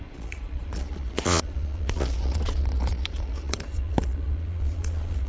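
Soft rustling, scraping and small clicks of handling or movement, with a louder rustle about a second in, over a steady low hum.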